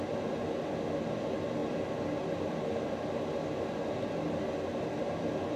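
A small electric fan or blower on the workbench running steadily: an even whir with a hum of several fixed tones, no change throughout.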